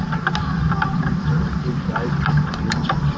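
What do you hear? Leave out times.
Light, irregular clicks and taps scattered over a steady low hum.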